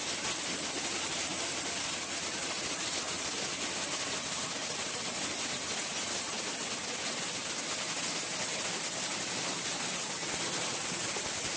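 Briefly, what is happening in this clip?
Corn mill processing machinery running: a steady, loud mechanical din with a strong hiss and a faint even hum beneath it, unchanging throughout.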